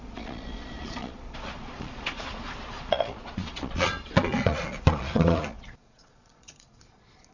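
A stainless-steel saucepan and utensils clattering as the pan is emptied into a bowl and taken to the sink, with a run of knocks and clanks that grows louder in the second half and cuts off suddenly about five and a half seconds in.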